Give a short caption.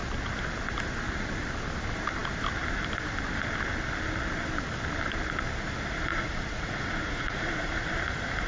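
Underwater sound picked up by a camera towed on the fishing line ahead of an umbrella rig: a steady faint hiss with irregular sharp clicks.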